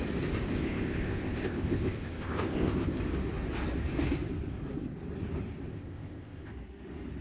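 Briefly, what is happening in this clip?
Freight train of railroad tank cars rolling past close by, a steady rumble of steel wheels on the rails.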